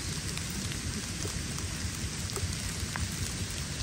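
Steady rain falling, an even hiss with scattered single drops ticking close by.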